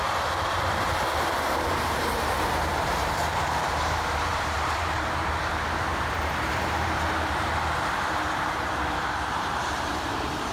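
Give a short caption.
Heavy interstate traffic passing.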